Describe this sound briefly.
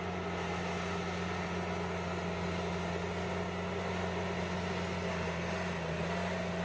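Engine of a Kubota DC70 combine harvester refitted as a tracked rotary tiller, running steadily under load while tilling flooded paddy mud.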